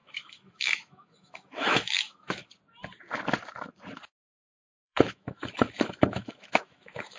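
Close handling noises of trading cards and their holders: a few short rustling swipes, a second's pause, then a quick run of light clicks and taps.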